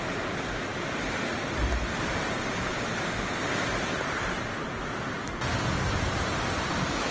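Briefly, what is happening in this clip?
Torrential rain pouring down on corrugated metal roofs and floodwater: a dense, steady hiss.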